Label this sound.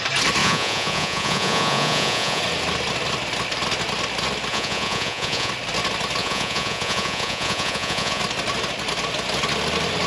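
car engine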